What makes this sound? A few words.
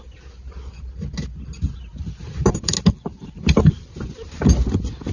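hand drill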